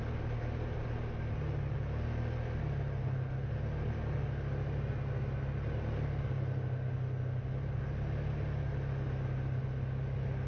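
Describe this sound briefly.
ATV engine running steadily under way.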